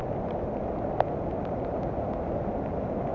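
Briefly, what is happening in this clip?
Muddy floodwater pouring off a railway bridge and down the walls into a flooded underpass: a steady rushing, with scattered sharp ticks and splashes.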